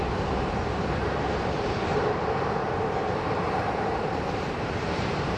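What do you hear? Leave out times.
Twin jet engines of a Boeing 767-300 airliner running on the ground as it taxis.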